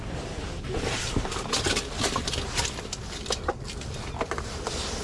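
Handling noise: scattered light taps and knocks as a caught snook is handled among rocks by a gloved hand, over a steady low rumble.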